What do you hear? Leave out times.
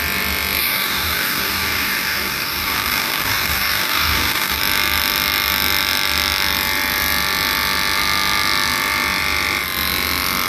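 ZOWAEL corded electric pet hair clipper running steadily as its blade trims the fur around a dog's muzzle.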